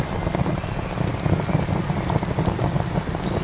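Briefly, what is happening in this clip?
Small sticks of wood burning on a cast-iron Dutch oven lid over a rocket stove, crackling and popping irregularly, with a steady low rumble underneath.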